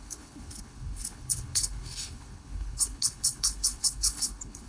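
Small laptop cooling fan from a ThinkPad X1 Carbon turned by a finger, its rotor giving faint dry clicks and a short scrape, then a quick run of about six clicks a second: the fan's bearing has failed and is completely shot.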